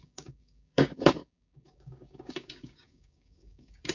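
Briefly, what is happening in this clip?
Irregular clicks, knocks and light scraping from taking apart a Milwaukee M18 CCS55 cordless circular saw: an adjustable wrench working at the motor, and the plastic handle housing and metal base and shoe being shifted and separated on a wooden bench. A few louder knocks stand out among the small clicks.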